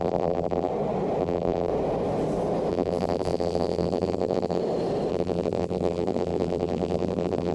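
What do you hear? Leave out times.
Hitachi IGBT VVVF inverter and traction motors of a Yokohama Minatomirai Y500 series train whining in several rising tones as it accelerates out of the station. After a cut, a Tokyu 5050 series train with Hitachi IGBT inverters runs along the platform with steady motor and wheel noise and a brief falling whine.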